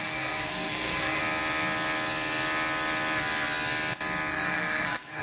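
Electric pet grooming clippers running with a steady buzz as they shave out a cat's matted fur. The sound drops away briefly twice near the end.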